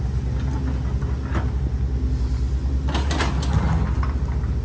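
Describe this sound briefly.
Excavator's diesel engine running steadily.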